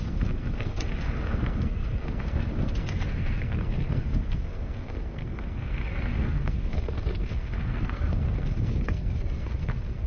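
Wind buffeting the microphone while a mountain bike rides a dirt trail: a steady low rumble from the tyres, with scattered clicks and rattles from the bike over bumps.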